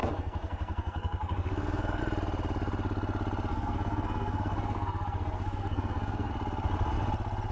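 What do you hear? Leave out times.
Royal Enfield Himalayan's 411 cc single-cylinder engine running steadily as the motorcycle is ridden, an even, rapid beat of firing pulses.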